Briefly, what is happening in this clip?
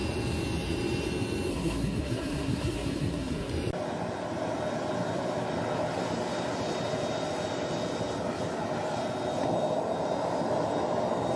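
Steady rushing roar of a small forced-air crucible furnace, the air blast and fire running hard.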